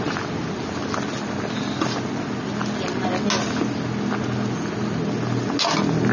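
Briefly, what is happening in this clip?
Chicken feet and drumsticks in palo (five-spice) broth bubbling steadily at the boil, while a metal ladle stirs them. The ladle clinks against the pot a few times.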